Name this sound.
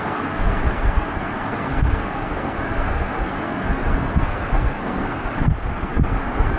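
background noise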